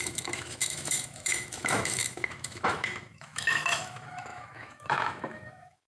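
Lumps of rock sugar tipped and pushed with chopsticks from a ceramic bowl into a glass jar of sliced limes: irregular clinks and knocks against the bowl and glass, stopping about five and a half seconds in.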